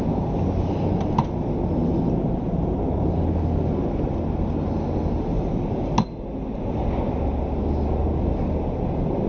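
City street traffic with a pickup truck's engine running as it drives slowly past close by, over a steady rush of wind on the microphone. There is a faint click about a second in and a sharp, louder knock about six seconds in.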